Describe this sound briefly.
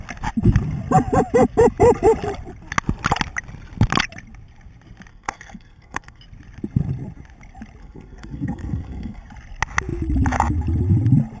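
Water heard underwater: muffled gurgling, bubbling and sloshing from swimmers moving around, in uneven low surges.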